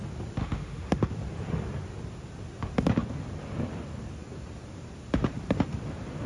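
Aerial fireworks shells bursting in a series of sharp bangs with a trailing echo, the loudest about three seconds in and two in quick succession near the end, over a steady low background rumble.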